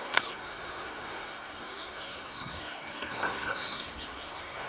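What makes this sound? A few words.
bricklaying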